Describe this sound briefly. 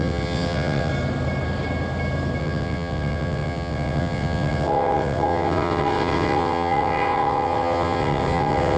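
Freight train approaching behind CSX GE diesel locomotives: a low engine rumble grows steadily louder.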